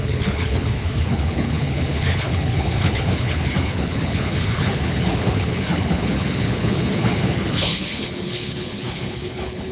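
Train running on the rails with a heavy, steady low rumble. About seven and a half seconds in, a high hiss and a thin squeal join it as the rumble eases.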